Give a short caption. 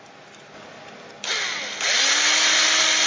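Cordless drill/driver turning its bit in a small screw in a 3D-printed plastic bracket: a short blip of the motor.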